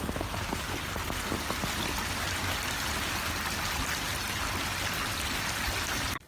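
Small creek flowing, a steady rush of water, with a few faint crunches of snow in the first second and a half. The sound cuts off suddenly just before the end.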